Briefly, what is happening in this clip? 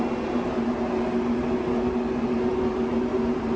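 Tractor engine running steadily under way, a loud even drone.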